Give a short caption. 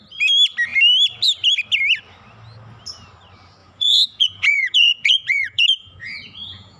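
Oriental magpie-robin (kacer) singing.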